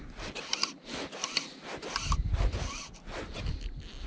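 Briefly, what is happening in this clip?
Fly line being stripped in by hand through the rod guides, a string of short, irregular rasping pulls.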